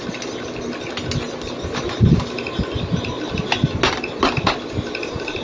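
Pond catfish feeding at the surface on crickets scattered over the water: a soft steady splashing with a few sharper splashes and clicks, most of them just past the middle.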